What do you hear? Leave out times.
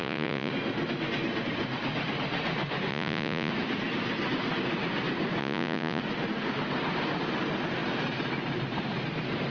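Freight train passing.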